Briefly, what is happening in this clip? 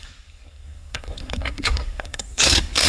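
Ratchet wrench clicking in short strokes as a short shifter's mounting bolt is run down.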